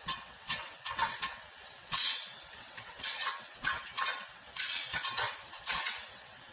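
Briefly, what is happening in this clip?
Popcorn kernels popping inside a lidded stainless-steel pot on a gas hob, sounding against the lid.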